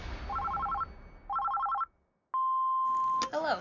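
Telephone ringing twice in short trilling bursts, then a click and a steady beep about a second long, like an answering machine's beep before a recorded message.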